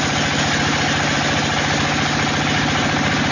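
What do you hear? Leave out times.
Sawmill machinery running steadily: a constant motor hum with an even mechanical noise over it, without breaks or changes in load.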